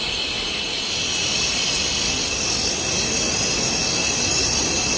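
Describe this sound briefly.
Rainforest insect chorus: several steady high-pitched drones at different pitches.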